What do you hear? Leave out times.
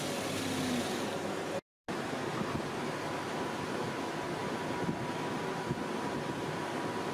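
Steady mechanical hum and hiss of workshop machinery.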